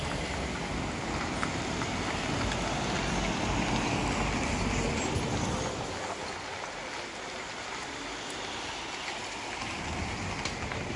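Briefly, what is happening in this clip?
Slow street traffic.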